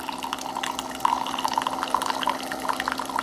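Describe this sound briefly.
Keurig K Express single-serve coffeemaker brewing a 10-ounce cup.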